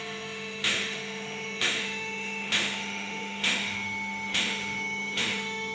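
JSZM hydraulic scissor car lift raising a car: the pump motor hums steadily, and a sharp click comes about once a second as the platform climbs, typical of the lift's safety latches passing their stops.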